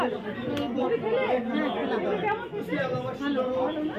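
Speech only: several people talking at once, women's voices chattering in a large room.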